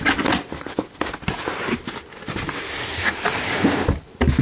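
Cardboard shipping box being opened by hand: rustling and scraping of cardboard with scattered knocks, the loudest about half a second in, and a heavier thump near the end.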